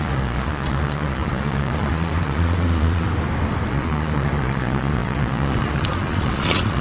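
Steady low outdoor rumble, with one faint click near the end.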